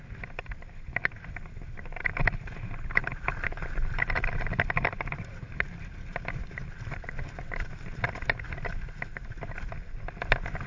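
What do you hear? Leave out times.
Mountain bike riding over a rocky, gravelly singletrack, picked up by a camera mounted on the rider: tyres crunching on stones and the chain and frame rattling, with many sharp clicks over a low rumble.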